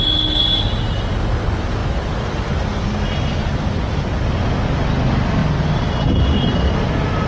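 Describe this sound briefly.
Steady rumble of city traffic, with several short vehicle horn toots.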